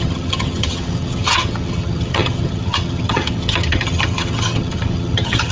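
Light, irregular clicks and taps of a 2.5-inch hard drive and its metal mounting bracket being handled and fitted together by hand.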